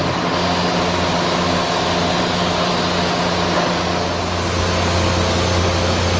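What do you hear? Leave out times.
Handheld electric paint sprayer running steadily while spraying primer or paint onto wooden furniture: a continuous motor hum with a rush of air.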